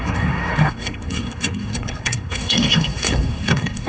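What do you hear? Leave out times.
Scattered light clicks and taps of small brass gas fittings and metal parts being handled and unscrewed from a propane fridge burner.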